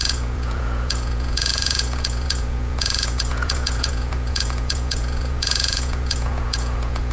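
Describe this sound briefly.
Menu navigation clicks as a TV-box channel list is scrolled.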